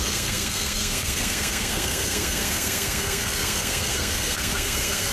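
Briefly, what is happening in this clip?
Power drill running steadily under load, its bit boring a hole into aluminium square tubing, a pilot hole for tapping 10-24 threads.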